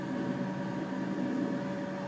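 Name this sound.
machine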